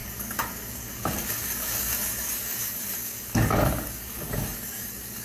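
Chicken frying in a pan with a steady sizzle, a few light clicks early on and a louder metallic clatter about three and a half seconds in.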